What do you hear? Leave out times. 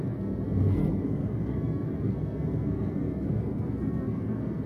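Steady engine and road rumble of a moving vehicle, heard from inside its cabin.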